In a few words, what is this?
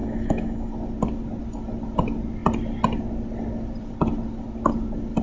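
computer clicks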